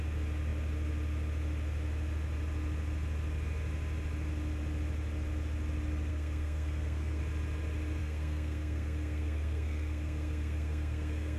Mont-Saint-Guibert, Belgique - The dump
This is the biggest dump of Belgium. Here is a station, dealing with biogas.